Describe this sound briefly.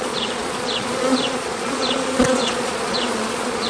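A honeybee swarm humming steadily around its cluster in the tree and over an open hive box.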